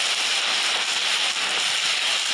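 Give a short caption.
Glazed chicken pieces sizzling in a hot cast-iron grill pan over a fire: a steady hiss that slowly dies down.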